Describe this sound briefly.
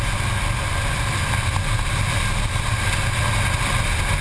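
Mercedes-Benz C280 heard from inside the cabin at track speed: the engine runs steadily under load over a heavy, steady low rumble of wind and road noise.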